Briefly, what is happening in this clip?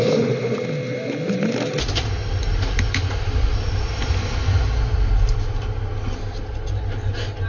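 Small handling clicks of fingers pressing flex-cable connectors and parts into a smartphone's frame.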